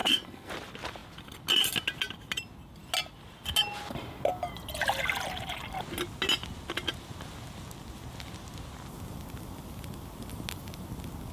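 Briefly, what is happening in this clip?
Metal billy can handled.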